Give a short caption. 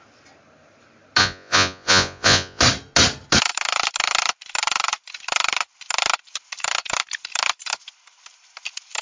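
Hammer blows on thin steel sheet as it is knocked down over two exhaust pipes clamped in a vise.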